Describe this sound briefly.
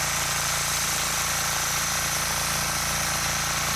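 Rotakt walk-behind tiller (motocultor) engine running steadily as its rotary tines till the soil, with no change in speed.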